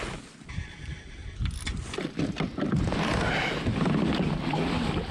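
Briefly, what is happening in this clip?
Wind buffeting the microphone on a fishing kayak.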